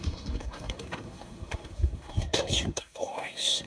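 Light, irregular clicks and crunches as two Deutsch Drahthaar (German wirehaired pointers) take and eat treats from a hand through a chain-link kennel fence.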